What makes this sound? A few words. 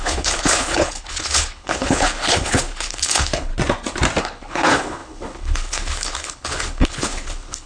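card wrapper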